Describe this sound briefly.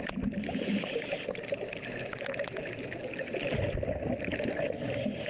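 Continuous underwater gurgling and bubbling of air rising from the divers' air-fed diving helmets, muffled as picked up by a submerged camera.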